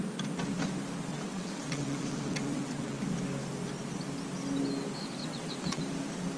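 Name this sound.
ambience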